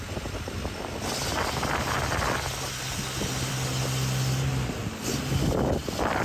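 Diesel engines of a convoy of loaded 33-tonne lorries running as they move slowly across a suspension bridge: a steady low drone through the middle, with louder rushing swells, the strongest about six seconds in.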